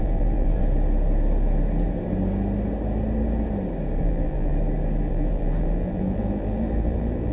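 Car running at low speed, heard from inside the cabin: a low rumble with an engine hum whose pitch rises about two seconds in, drops sharply near the middle, then climbs again.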